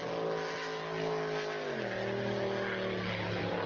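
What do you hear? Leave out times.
Racing boat engine running at high speed.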